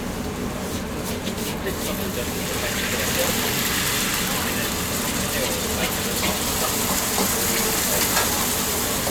Rue Sainte-Ursule, Toulouse, France - Fufu Ramen
Fufu Ramen Japanese restaurant
captation : ZOOMH6
Occitanie, France métropolitaine, France, January 2022